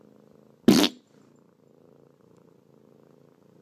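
Domestic tabby cat purring softly and steadily, broken about a second in by one short, loud burst of sound.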